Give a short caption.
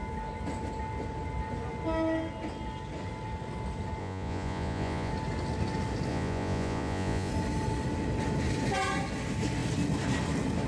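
Diesel train passing close by at a level crossing, its wheels clattering over the rails.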